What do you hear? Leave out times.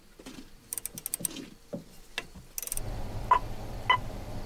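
Scattered clicks and scrapes of corn kernels and hand tools on metal as grain is dug out of a John Deere S670 combine's cleaning-shoe auger, clogged with corn.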